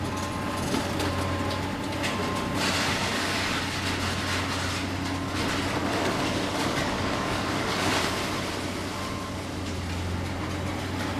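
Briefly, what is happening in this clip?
Excavator tearing down a steel-framed building.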